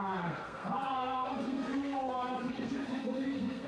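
A man's voice talking without pause: live race commentary.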